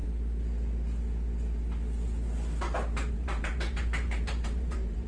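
A quick run of light hand taps on a person's upper back during a massage, about five a second, starting about halfway in, over a steady low hum.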